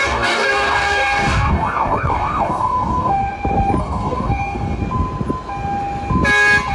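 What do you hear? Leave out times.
Emergency vehicle siren, loud, sounding a fast warbling yelp.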